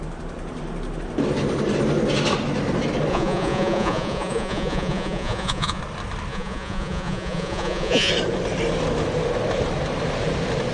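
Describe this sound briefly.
Road traffic droning across a steel bridge, mixed with wind on the microphone as a bicycle rides along its walkway.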